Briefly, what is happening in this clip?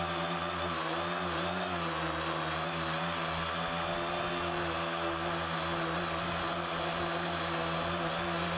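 Quadcopter's electric motors and propellers running steadily as a loud buzzing whine made of several pitches together. The pitch wavers slightly a few times as the throttle shifts.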